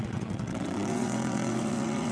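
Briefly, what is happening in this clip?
Lifted mud ATV's engine running at high revs while its tyres churn through deep mud, the machine bogged in the hole.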